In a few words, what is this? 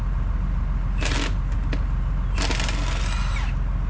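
impact wrench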